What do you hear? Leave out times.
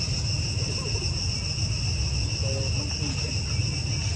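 A steady, high-pitched chorus of insects droning without a break.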